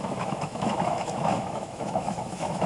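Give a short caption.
Footsteps and rustling on a dry, leaf-covered trail.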